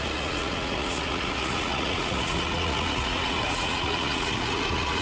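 School bus engine idling steadily.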